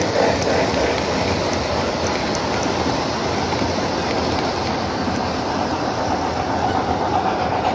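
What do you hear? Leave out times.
O-gauge three-rail model trains running: a steady rumble of wheels and motors rolling over the track, with scattered light clicks. It swells a little as a steam locomotive and its freight cars pass close by.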